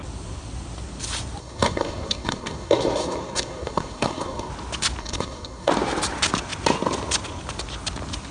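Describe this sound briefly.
Tennis rally on a hard court: a string of sharp pops from rackets striking the ball and the ball bouncing, with footsteps on the court between them.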